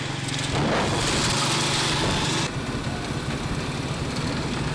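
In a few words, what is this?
motorcycle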